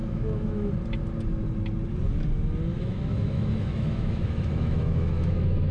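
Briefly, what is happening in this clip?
Engine of a snow-plowing vehicle running steadily under load. Its pitch sags a little.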